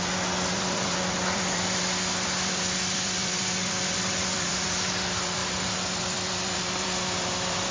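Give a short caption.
Fiorentini EcoSmart ride-on floor scrubber-dryer running, its brush and suction motors giving a steady hum under a broad hiss.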